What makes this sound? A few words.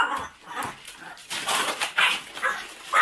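dog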